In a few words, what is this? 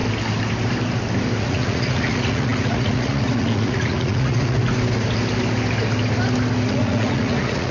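engine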